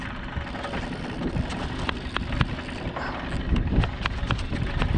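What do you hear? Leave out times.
Outboard motor of a small aluminium fishing boat idling: a steady low hum under a rough low rumble.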